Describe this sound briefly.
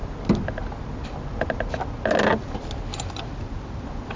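Light metallic clicks and clinks of a 10 mm wrench and ignition-coil hardware as the coils of a Honda 2.4 L four-cylinder are bolted back down.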